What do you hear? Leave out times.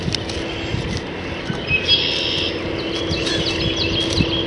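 Small birds singing.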